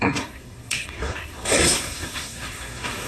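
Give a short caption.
Metal spoons and chopsticks clinking and scraping against bowls, a pan and a metal tray during a meal. The clinks are scattered and irregular, with a few brief louder ones.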